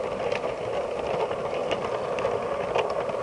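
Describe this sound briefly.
Lego 9V train motor whirring steadily as the train runs along plastic track, with the wheels rattling and occasional light clicks, heard from on board the moving train.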